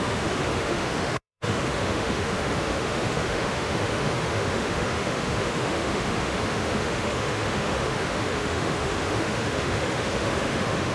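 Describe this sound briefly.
Stream water rushing over rocks in small cascades: a steady, even rush.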